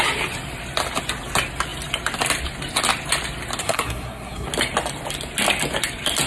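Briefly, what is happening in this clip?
Small metal makeup tins and their packaging being handled and put back in place: light, irregular clicks and taps.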